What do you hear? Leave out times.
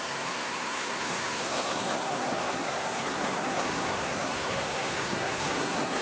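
Muddy water rushing and splashing as a 2014 Range Rover Sport wades through a flooded stream.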